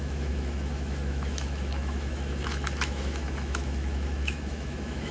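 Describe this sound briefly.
A steady low hum, with a few faint light clicks and rustles from fingers mixing biryani rice on a banana leaf.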